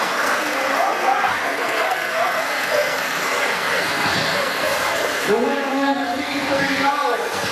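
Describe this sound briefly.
People talking.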